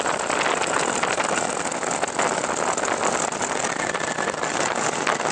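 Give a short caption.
Wind rushing over the microphone together with the engine of an open-cockpit ultralight aircraft, a Fox V4, running at low power through the landing and the roll along the runway.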